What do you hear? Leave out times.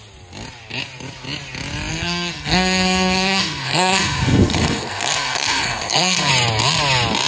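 Meyer-ported 32cc two-stroke engine of a Rovan RC buggy, breathing through a Taylor RC side pipe and a Roostertail 990 carburetor, revving up and down in repeated throttle bursts as the buggy is driven.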